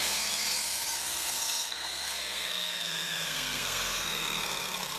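Electric miter saw running at speed with a high whine, its blade cutting a 10-degree angle through two clamped wooden 1x4 boards. The sound drops in level about two seconds in.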